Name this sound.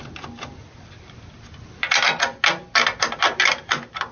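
nuts and bolts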